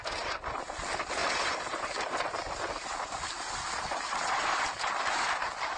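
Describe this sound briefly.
Typhoon wind blowing hard against a phone's microphone: a loud, steady rushing noise that keeps going without a break.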